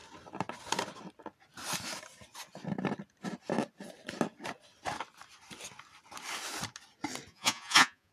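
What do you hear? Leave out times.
Small cardboard box being handled and its lid worked open: faint, irregular scraping, rubbing and crackling of card.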